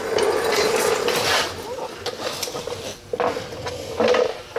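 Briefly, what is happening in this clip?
Metal clinks and knocks from handling front suspension parts: the CV axle is drawn out of the steering knuckle and laid down.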